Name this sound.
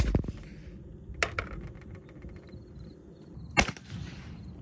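air pistol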